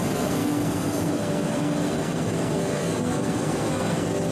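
Steady loud machine noise, with a low hum that starts and stops in stretches of about a second.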